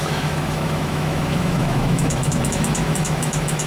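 A fast run of light computer clicks, about nine a second, starting about two seconds in, over a steady low hum.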